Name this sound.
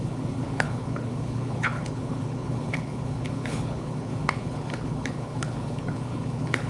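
phone battery cover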